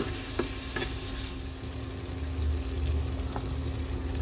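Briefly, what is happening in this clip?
Onion, garlic and tomato sizzling as they sauté in oil in a stainless-steel wok, with a wooden spatula stirring and knocking against the pan. A steady hum from the induction cooktop runs underneath.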